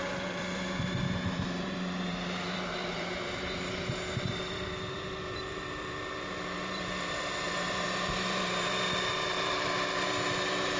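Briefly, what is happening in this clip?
Radio-controlled scale helicopter (Eurocopter AS355 body on a Century Falcon frame) flying, a steady high-pitched whine over a lower rotor hum.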